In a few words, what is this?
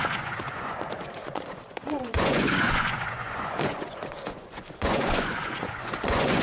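gunshot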